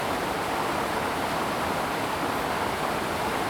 雞母嶺街6-7號, Gongliao Dist., New Taipei City - Stream sound
Stream sound
Zoom H2n MS+XY
Jimuling Street, 6-7號號